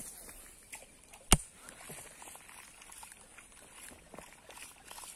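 Rustling and small clicks of handheld gear being handled, with one sharp click a little under one and a half seconds in, over a steady faint high hiss.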